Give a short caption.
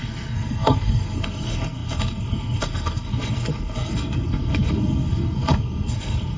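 Soft drink poured from a can into a glass.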